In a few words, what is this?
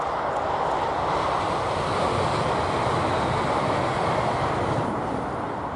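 electric train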